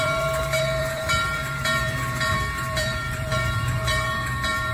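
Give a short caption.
Norfolk and Western J-class 4-8-4 steam locomotive 611 standing or creeping, its machinery running. A steady high whine over a low rumble.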